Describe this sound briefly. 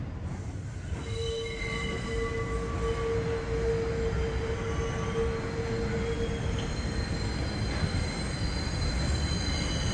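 New York City R142 subway car running through the tunnel, heard from inside the car: a steady rumble of wheels on rail.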